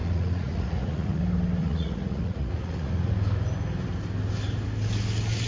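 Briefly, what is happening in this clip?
Motor vehicle engine running nearby, a low hum that shifts in pitch.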